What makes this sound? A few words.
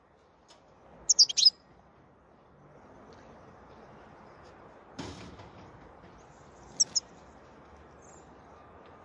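goldfinch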